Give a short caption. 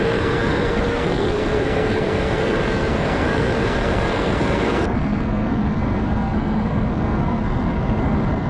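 Kawasaki ZX-10R inline-four with an Akrapovič exhaust under hard acceleration.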